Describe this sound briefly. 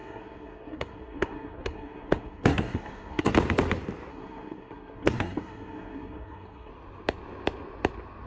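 Fireworks display: sharp bangs at irregular spacing, often several in quick succession, over a continuous hiss.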